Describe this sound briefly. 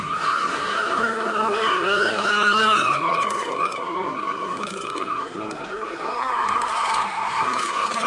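Chevrolet Camaro doing donuts.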